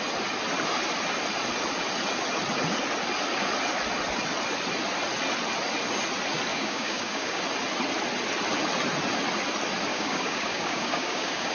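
Water of a shallow, rocky stream flowing, a steady rushing with no distinct splashes.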